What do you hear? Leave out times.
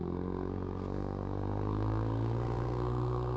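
80cc big-bore GY6 scooter's single-cylinder four-stroke engine pulling away under full throttle.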